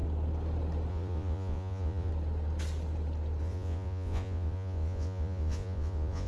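Skid steer loader's engine running steadily, stepping up in level just after the start as the machine backs up under load to pull the limb. A few sharp cracks sound over it.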